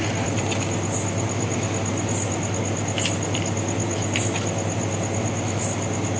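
Crickets trilling at night: a steady high, rapidly pulsing note, with a second insect chirping about once a second, over a low steady hum.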